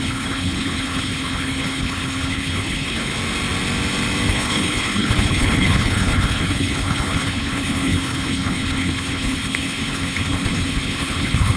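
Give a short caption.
A vehicle's engine and road noise while driving.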